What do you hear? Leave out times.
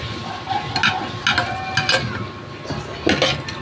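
Metal spoon and fork clinking and scraping on a ceramic plate while pulling apart fish, in about ten sharp, irregular clinks.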